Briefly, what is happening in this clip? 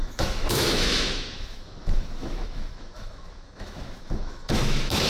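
Aikido breakfalls on tatami mats.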